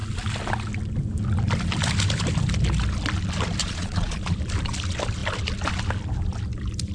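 A hooked fish thrashing and splashing at the water's surface beside a kayak, a rapid patter of splashes that is busiest in the middle, over a steady low rumble.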